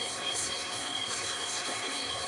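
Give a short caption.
50 W fiber laser cutting a gun slide: a steady hiss with fine crackle as the beam ablates the metal, over the machine's steady hum and whine.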